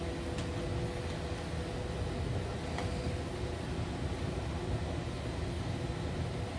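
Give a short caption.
Apron ground support equipment running steadily beside a Boeing 777-300ER: the air conditioning unit, ground power unit and jet air starter unit make a constant machine noise with a steady hum.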